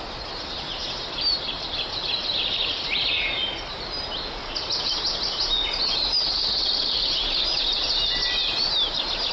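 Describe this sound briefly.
Chopped onion frying in oil in a pan: a faint sizzle with crackling that swells and fades in patches.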